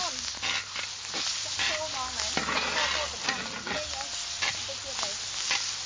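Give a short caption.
Metal spatula scraping and knocking against a large wok while hot oil sizzles with food frying in it. There are frequent short scrapes over a steady sizzle.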